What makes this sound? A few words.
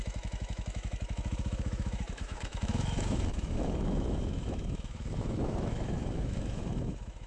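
dirt bike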